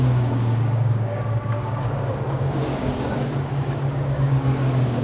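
Turbo-diesel race trucks running at speed on a circuit, their engine and tyre noise swelling twice as trucks pass, over a steady low drone.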